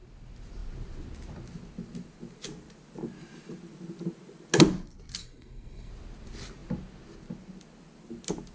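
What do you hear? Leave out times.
Manual staple gun firing staples into a wooden canoe-seat frame to hold paracord.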